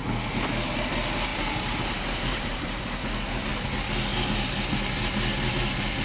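Chevy 305 V8 marine engine running, with a steady high-pitched belt squeal that sets in about half a second in and grows louder near the end: a loose power steering belt slipping.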